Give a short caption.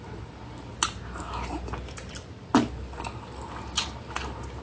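Close-up eating sounds: a fork and knife clinking and scraping on a plate in irregular sharp clicks as spaghetti and a hamburger patty are cut and picked up, mixed with chewing.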